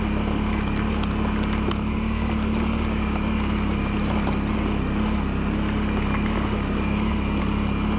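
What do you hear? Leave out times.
ATV engine running at a steady, unchanging speed, an even hum throughout.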